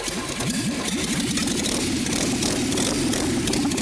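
Car engine with its crankshaft webbing and counterweights cut off being cranked over by the starter; it catches about a second or two in and keeps running unevenly.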